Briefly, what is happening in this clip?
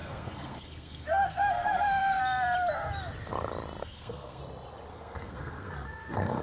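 Rooster crowing.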